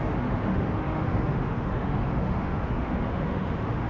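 Steady low rumbling background noise of an elevated rail station concourse, with no distinct events standing out.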